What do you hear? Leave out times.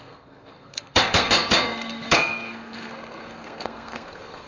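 Revolver shots in two fast strings of about five each, with steel plate targets ringing after the hits.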